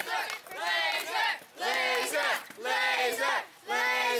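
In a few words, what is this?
crowd chant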